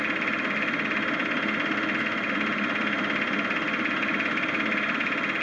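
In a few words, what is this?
machine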